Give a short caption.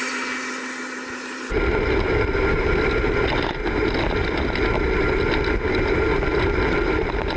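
1500-watt brushless electric scooter climbing a steep hill under power: a steady motor whine with tyre noise that grows louder as it approaches.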